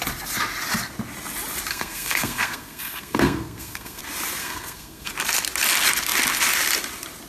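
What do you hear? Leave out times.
A cardboard shoebox being opened and the tissue paper inside crinkling as a sneaker is handled and lifted out, with several knocks of cardboard.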